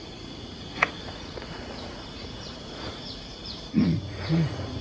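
Steady high-pitched insect chorus in a tropical orchard, with one sharp click about a second in. From about two and a half seconds on, a series of short falling high chirps, two or three a second, and a low brief sound near the end.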